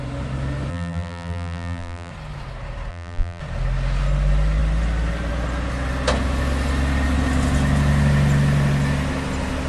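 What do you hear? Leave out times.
Diesel engine of a semi-truck hauling a dry-bulk tanker trailer, pulling away and accelerating.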